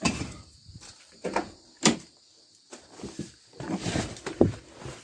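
Knocks and clunks of someone climbing into a car, with a car door shutting in a sharp thump near the end.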